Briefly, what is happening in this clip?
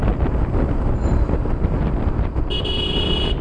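Motorcycle riding through traffic: a steady rumble of wind and engine is heard throughout.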